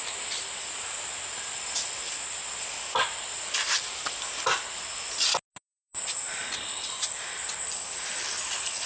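Steady high-pitched drone of insects, with three sharp knocks between about three and five seconds in. The sound cuts out completely for half a second just after the last knock.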